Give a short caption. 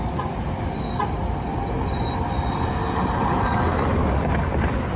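Red VIA city transit buses and street traffic passing on a downtown street.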